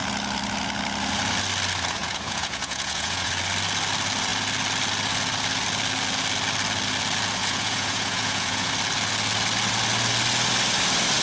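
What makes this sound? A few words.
aircraft engine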